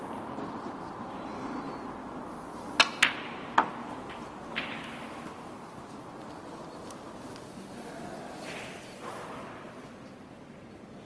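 Snooker balls striking: a few sharp clicks about three seconds in as the cue tip hits the cue ball and the cue ball hits the blue, which is potted, with a lighter click about a second later. Low, steady room tone around them.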